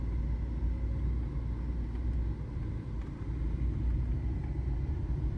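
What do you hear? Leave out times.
Car cabin noise while driving on a rough unpaved gravel road: a steady low rumble of engine and tyres, with a few short knocks from bumps in the road.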